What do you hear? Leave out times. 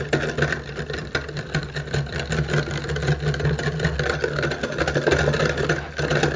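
Wire whisk beating egg yolks, sugar and milk in a glass bowl.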